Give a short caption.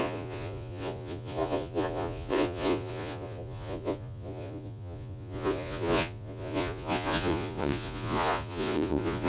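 Handling noise from a vintage Louis Vuitton Montsouris canvas-and-leather backpack being opened and felt through by hand.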